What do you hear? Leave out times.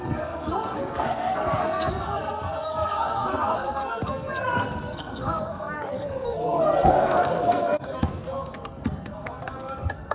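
A basketball game on an indoor hardwood court: the ball bouncing on the floor as it is dribbled and passed, with indistinct calls and shouts from the players and the bench.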